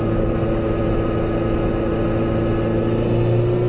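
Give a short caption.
Kawasaki Z900RS inline-four engine running through its stock full exhaust system while riding on the road. Its pitch climbs slowly and steps back down a few times, over a steady rush of noise.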